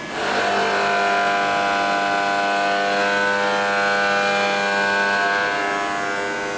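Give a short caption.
CNC vertical turning lathe running under power, a steady machine whine made of several tones.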